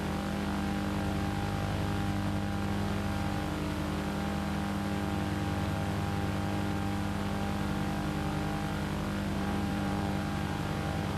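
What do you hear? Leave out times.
A steady mechanical hum with several fixed tones and a faint flutter, unchanging in level.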